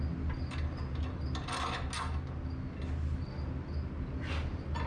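Sharp knocks from hands handling parts on the garden tractor: two about two seconds in and two more near the end. Under them a cricket chirps in a steady, fast rhythm over a low hum.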